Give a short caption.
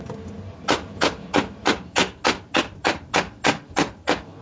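Claw hammer striking a wooden pallet, knocking its boards and blocks apart.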